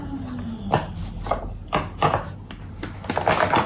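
Light taps and clacks of silicone candle molds and wax candles being handled on a metal baking tray, several sharp knocks in a row, then a short crackly rustle near the end.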